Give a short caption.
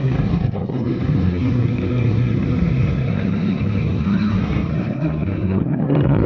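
Engine of a moving road vehicle running steadily, with wind rushing over the microphone.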